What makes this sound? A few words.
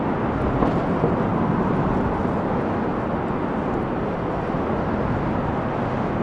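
jet engine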